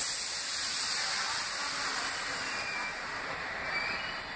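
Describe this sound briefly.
Subway train pulling into the platform and coming to a stop.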